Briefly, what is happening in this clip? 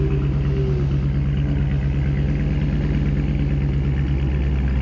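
2016 Dodge Challenger R/T Scat Pack's 6.4-litre HEMI V8 idling steadily through an exhaust with the resonators deleted.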